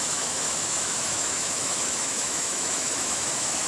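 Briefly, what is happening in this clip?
Fast mountain river rushing and splashing over boulders and stones: a steady, even rush of whitewater.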